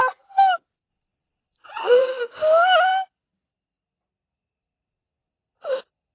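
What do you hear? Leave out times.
A woman's anguished wailing and sobbing.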